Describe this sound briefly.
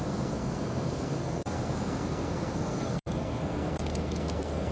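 Steady, loud drone of an airliner cabin in flight, the noise of the engines and rushing air, with a low hum beneath.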